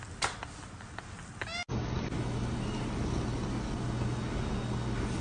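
A cat gives a short rising meow about one and a half seconds in. The sound then cuts to a steady low hum, with a few short wet smacks near the end from a cat licking.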